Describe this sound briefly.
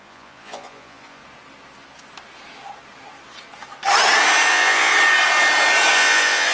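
A few light knocks and handling clicks.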